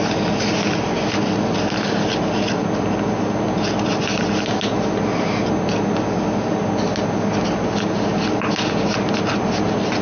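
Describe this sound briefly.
A sheet of paper being folded and creased by hand into an origami boat.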